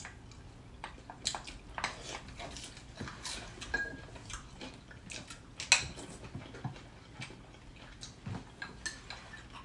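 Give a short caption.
Chopsticks and utensils clicking and clinking against ceramic bowls and plates while eating: irregular light taps.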